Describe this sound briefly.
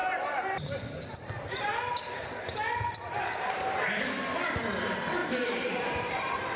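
Live basketball game sound in a gymnasium: players and spectators calling out, the ball bouncing on the hardwood court, and sneakers squeaking as the players cut, all echoing in the large hall.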